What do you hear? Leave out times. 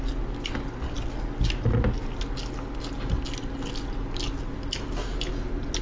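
Close-miked chewing and mouth smacks of two people eating chicken curry and rice by hand, a steady run of small clicks.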